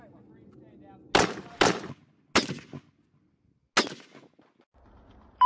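Four single rifle shots, each with a short echoing tail. The first two come about half a second apart, the third just under a second later, and the fourth about a second and a half after that.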